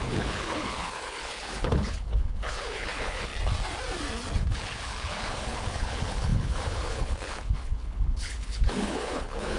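Clear plastic stretch-wrap film being pulled off a hand-held roll and stretched over a car body: a loud, continuous crackling hiss, broken by short pauses about two seconds in and again near the end.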